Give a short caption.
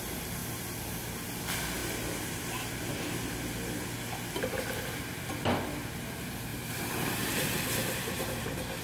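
Chopped fresh tomatoes sizzling with a steady hiss in a hot stainless steel saucepan on a gas burner.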